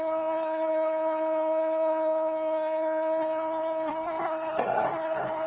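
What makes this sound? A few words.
commentator shout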